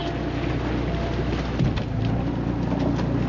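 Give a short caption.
Sportfishing boat's engines running steadily under wind and churning water.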